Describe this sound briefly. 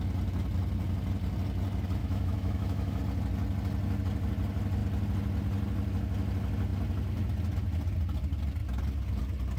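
Classic car V8 engine idling steadily just after being started.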